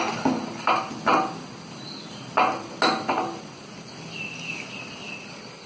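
A spoon scooping peanut butter, clinking against its container about seven times in two quick groups, each clink short with a brief ring.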